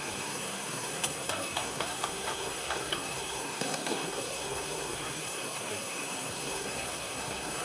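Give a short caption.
Hammer tapping a broken bolt stub in an engine crankcase.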